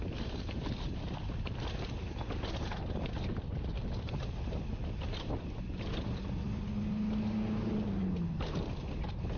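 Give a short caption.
Mountain bike running down a rough downhill trail: wind rushing over the action camera's microphone, with rattles and knocks from the bike over the ground.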